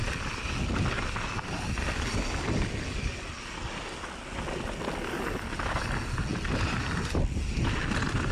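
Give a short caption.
Mountain bike riding down a dirt trail: tyres rolling over packed dirt and loose stones, the bike rattling over the bumps, with steady rushing noise on the camera's microphone.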